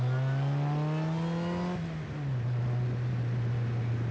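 Supercharged Chevrolet Cobalt SS 2.0-litre four-cylinder engine in a DF Goblin kit car, heard from the open cockpit. The engine pulls with a rising supercharger whine, then about two seconds in the pitch drops and holds steady.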